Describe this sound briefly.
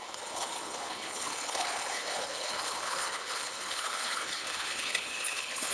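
HO-scale model locomotive starting off and running along the track.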